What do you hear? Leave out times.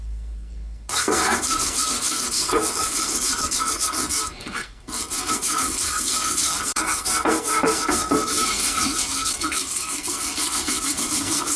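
Rusty steel meat-cleaver blade being scrubbed fast and hard by hand in a tray of liquid, loosening the rust.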